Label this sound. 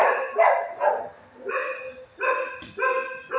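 dog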